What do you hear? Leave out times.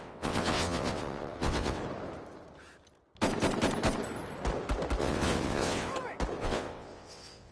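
Rifles firing in a film gunfight: rapid automatic bursts from several guns, overlapping almost without a break, with a few short lulls.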